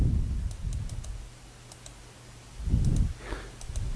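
Light clicks of a computer mouse and keyboard, with a couple of low thumps, one just after the start and one about two and a half seconds in, over a steady low hum.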